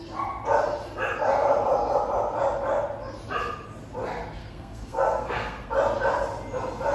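A dog barking repeatedly, off and on.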